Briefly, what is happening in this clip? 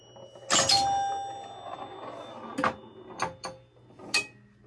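1970 Gottlieb Batter Up electromechanical pinball machine during play.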